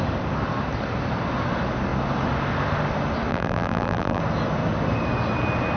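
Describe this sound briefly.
Steady outdoor traffic noise.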